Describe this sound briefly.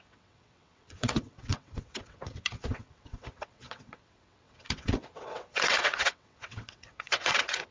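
Plastic robot-kit parts clicking, knocking and rattling as they are handled and fitted together, irregular small clicks with several louder clattering bursts.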